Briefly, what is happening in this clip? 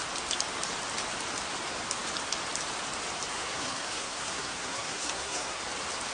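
Steady rain.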